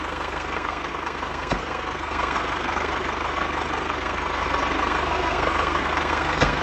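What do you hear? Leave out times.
Tractor engine idling steadily, with a few faint clicks.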